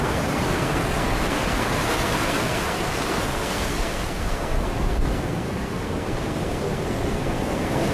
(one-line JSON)
{"title": "台東市, Taiwan - The beach at night", "date": "2014-01-16 18:43:00", "description": "Sitting on the beach, The sound of the waves at night, Zoom H6 M/S", "latitude": "22.75", "longitude": "121.16", "timezone": "Asia/Taipei"}